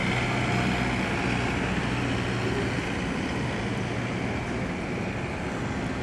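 Steady mechanical rumble with a low engine hum that fades about halfway through.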